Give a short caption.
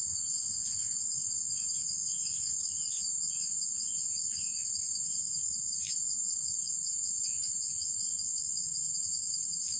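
Steady, high-pitched drone of an insect chorus.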